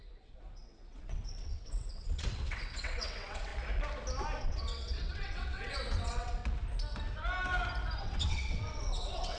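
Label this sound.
scoreboard horn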